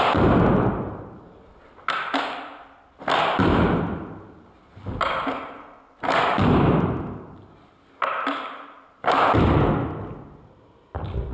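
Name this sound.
repeating bow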